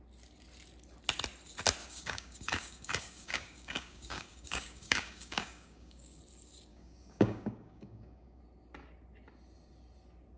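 Pepper mill being twisted over meat, grinding in a run of regular crunching clicks about two and a half a second for about five seconds. A single loud knock follows about seven seconds in.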